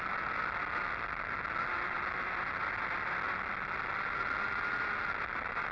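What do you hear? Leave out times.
Go-kart engine running at speed, heard loud from on board the kart, its pitch dipping and rising gently through the corners over a steady wash of noise.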